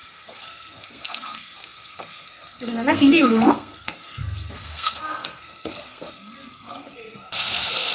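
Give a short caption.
Chicken pieces sizzling in hot oil and onions in an aluminium pressure cooker, stirred and scraped with a wooden spatula.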